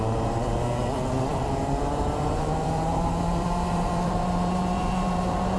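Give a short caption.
Racing kart's two-stroke engine at full throttle, its pitch climbing steadily as the kart gathers speed down a straight.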